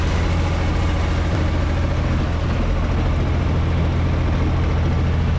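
UTB 445 tractor's diesel engine running steadily at a constant speed, heard from inside the cab.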